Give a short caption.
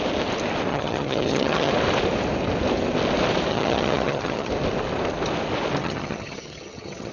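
Wind buffeting the microphone over the rolling rumble of an NS Bikes Soda mountain bike's tyres on a fast dirt trail descent, with scattered clicks and rattles from the bike.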